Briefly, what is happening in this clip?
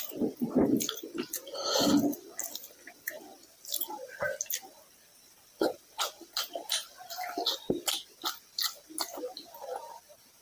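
Close-miked eating of hand-mixed rice and fish curry.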